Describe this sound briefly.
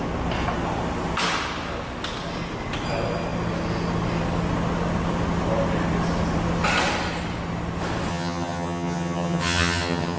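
Sheet metal clanking sharply against the steel bed and tooling of a CIDAN sheet-metal folding machine as the workpiece is handled, about five knocks spread out.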